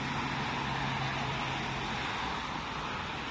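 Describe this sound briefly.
Steady wind noise on the microphone.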